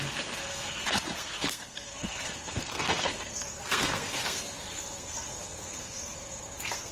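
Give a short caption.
Creek water splashing and sloshing as a cast net is gathered and lifted out by hand, with scattered sharper splashes and knocks. A steady high-pitched insect drone runs underneath.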